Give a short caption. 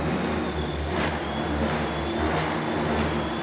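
MSH Protos 500 electric radio-controlled helicopter in flight: a steady high motor whine over the hum of the spinning rotor, both shifting a little in pitch as it manoeuvres, echoing in a large metal-roofed hall.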